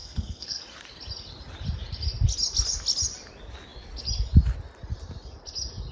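Barn swallows twittering: short high chirps repeating every half second or so, crowding together for about a second near the middle. Under them are low thumps and rumble, one sharper bump a little after the middle.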